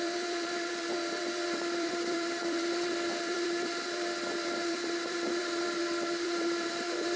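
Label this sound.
electric motor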